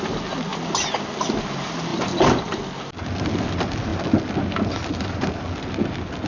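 Inside a car: a few knocks and rustles for about three seconds, then after a sudden break, the steady noise of the car driving on a wet road in the rain, with a low engine hum under it.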